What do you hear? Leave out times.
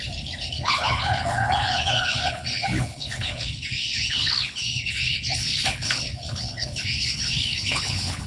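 Many birds in an aviary calling over one another: a constant chatter of high chirps.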